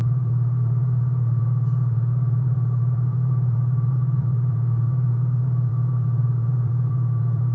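A steady, unchanging low hum with a faint higher tone above it, and a few faint clicks right at the start.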